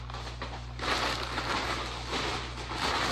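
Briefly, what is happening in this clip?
Rustling and crinkling with many small knocks and clicks as things are handled and rummaged through, over a steady low hum.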